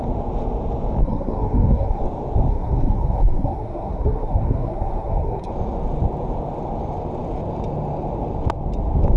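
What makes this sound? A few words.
wind noise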